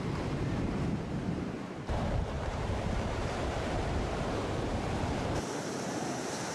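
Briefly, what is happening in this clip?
Wind buffeting the microphone over surf washing onto the shore.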